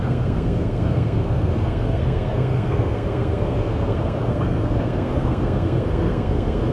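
Steady low outdoor rumble with no distinct events, and a faint short high chirp near the start.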